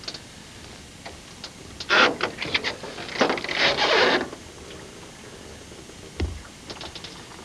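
Rustling and scraping in dense marsh grass and brush as it is pushed aside, loudest in a run of rough bursts from about one and a half to four seconds in, with scattered clicks and a dull thump about six seconds in.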